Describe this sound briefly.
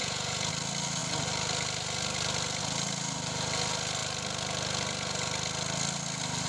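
Rail-cutting machine with a small petrol engine running at speed while its abrasive cut-off disc grinds through a steel rail, a steady engine note under a harsh grinding hiss.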